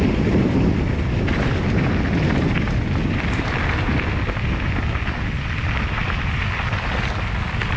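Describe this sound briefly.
Wind buffeting the microphone of a camera riding along on a mountain bike in motion, a loud low rumble, with scattered clicks and rattles from the bike on the trail.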